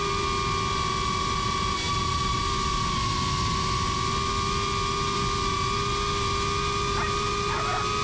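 GEPRC Crown HD cinewhoop drone's motors and ducted propellers whining steadily at a nearly constant pitch, over a low rush of air.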